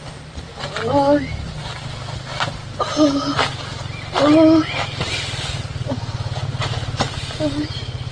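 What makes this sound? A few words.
animal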